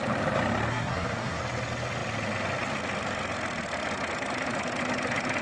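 Farm tractors' diesel engines running at a steady idle, the nearest an orange Kubota M5000 DT, with a second tractor drawing up. A deeper engine hum swells for about two seconds, starting about half a second in.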